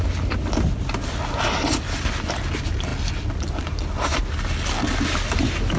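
Close-up chewing and biting of a crispy fried chicken sandwich: scattered small crunches and mouth clicks, with louder crunches about one and a half and four seconds in.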